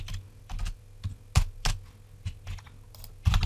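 Typing on a computer keyboard: about a dozen separate key clicks at an uneven pace, with short pauses between them.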